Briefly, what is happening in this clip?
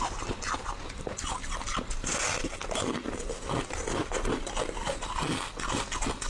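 Biting and crunching chunks of a frozen yellow ice slab, with a dense run of crackling chews and a few louder bites spread through.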